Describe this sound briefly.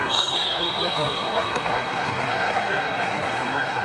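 Basketball dribbling and sneakers squeaking on a gym's hardwood court during a game, over spectators' chatter in an echoing hall. Short high squeaks come now and then.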